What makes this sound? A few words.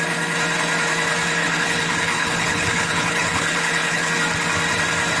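milling machine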